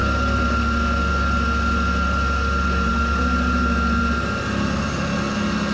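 Benchtop milling machine running a 50 mm carbide face mill across a 6 mm plate to face it. There is a steady motor whine over a low hum, and the deep rumble eases off about two-thirds of the way through.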